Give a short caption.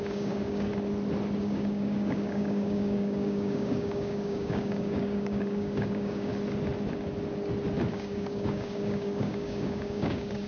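Jet boat outboard motor running at a steady drone as the aluminum boat runs up river rapids.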